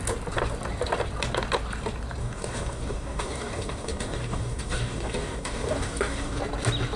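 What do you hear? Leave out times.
Water poured from a plastic jug into the top of a blue plastic drum, topping up its water: a steady splashing with a few light clicks.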